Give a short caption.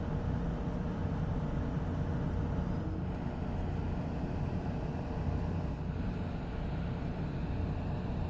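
Steady rumble and constant electric hum of a Mexico City Tren Ligero light rail car on the move.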